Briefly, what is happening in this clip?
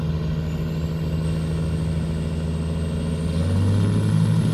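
Turbo-diesel pickup trucks on a dirt drag strip: engines running steadily at the line.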